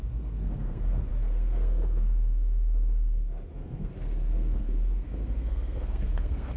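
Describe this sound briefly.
Jeep engine running at low speed as it crawls over rock ledges, with heavy wind buffeting the microphone.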